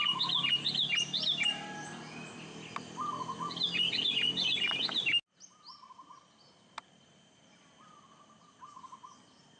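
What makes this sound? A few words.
zebra dove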